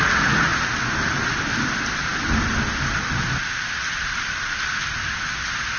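Steady rain hissing, with the low rumble of thunder dying away about halfway through.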